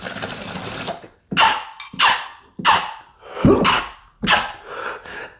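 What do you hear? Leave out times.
A man coughing hard again and again after a big bong hit of cannabis smoke.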